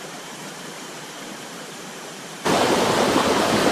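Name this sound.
stream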